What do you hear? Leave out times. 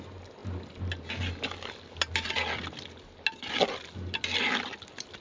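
A utensil stirring thick curry in an earthenware pot.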